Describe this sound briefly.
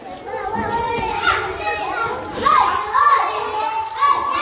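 Many young children talking and calling out at once, a continuous hubbub of small voices.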